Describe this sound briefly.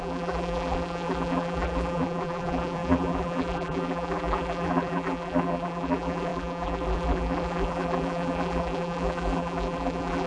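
Loaded coal hopper cars of a BNSF freight train rolling past at close range: a steady rumble of steel wheels on rail, with irregular clicks as the wheels cross rail joints and faint steady tones underneath.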